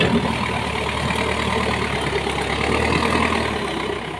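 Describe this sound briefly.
Manitou backhoe loader's diesel engine running under work.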